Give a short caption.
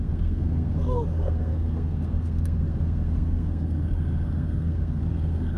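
Motorcycle engine running at a steady cruise, a constant low hum with wind and road noise over it.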